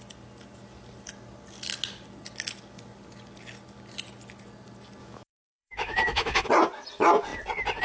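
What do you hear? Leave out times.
A small dog chewing a carrot: a few faint crunches over quiet room hum.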